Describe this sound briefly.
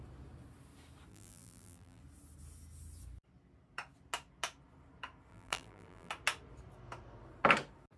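Plane blade being sharpened on a drill-driven whetstone jig.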